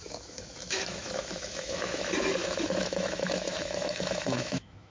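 Sprite poured from a plastic bottle in a thin stream into a glass blender jar of lemon juice and mint, splashing and fizzing as it foams. The pour grows louder about a second in and stops abruptly near the end.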